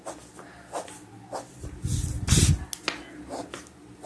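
Pencil drawing lines on a sheet of paper: short scratchy strokes and light taps, with a louder, dull rustle of the paper being handled about two seconds in.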